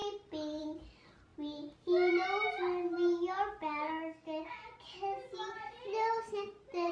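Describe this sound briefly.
A young girl singing on her own, unaccompanied, in phrases of drawn-out, wavering notes.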